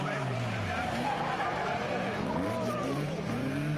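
Several folkrace cars racing on a gravel track, their engines revving, the pitch falling and rising again as the drivers lift off and accelerate through a bend.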